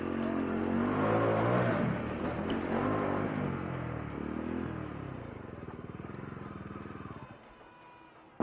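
Bajaj Dominar 400's single-cylinder engine running under the rider, its pitch rising and falling with the throttle, then dropping away about seven and a half seconds in. About eight and a half seconds in there is a sudden loud burst that dies away within a second.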